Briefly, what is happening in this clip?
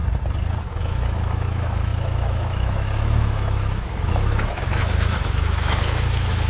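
Vehicle engine drone and tyre noise heard from beneath the chassis as it drives over rough dirt and through mud, with scattered sharp crunches and splashing.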